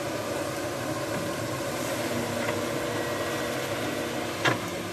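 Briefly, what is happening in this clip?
Hitachi ZX210 long-arm excavator's diesel engine running steadily with a humming tone while the machine works a coconut trunk with its bucket. Several sharp knocks cut through the hum.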